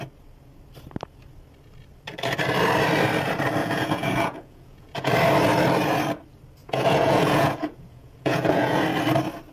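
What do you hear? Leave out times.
Large metal spoon scraping thick, flaky frost off the inside of a freezer.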